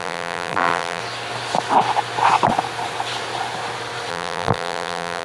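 A baby Indian ringneck parakeet making a few soft, short chirps, with two sharp knocks about two and a half and four and a half seconds in, the second the loudest, over a steady low hum.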